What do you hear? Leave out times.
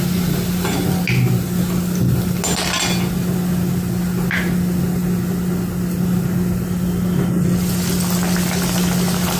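Hot oil sizzling around alu vadi (colocasia-leaf roll) slices deep-frying in a heavy pot, while a metal slotted spoon and wire strainer scrape and clink against the pot several times as the fried slices are lifted out.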